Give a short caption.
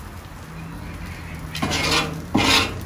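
Metal cooking utensils scraping and clacking on a Blackstone steel griddle top.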